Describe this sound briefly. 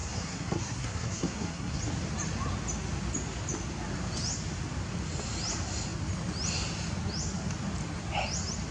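Outdoor ambience.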